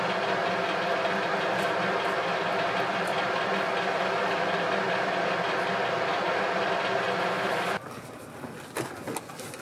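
Steady mechanical drone, like an idling engine, holding an even pitch and level. It cuts off suddenly near the end.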